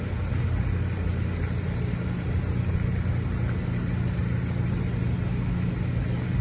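Steady low hum of an idling engine, even and unchanging.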